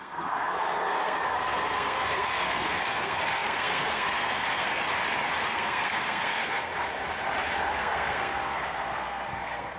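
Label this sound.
train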